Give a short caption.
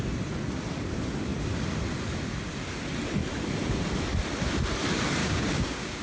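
Surf breaking on a sandy beach.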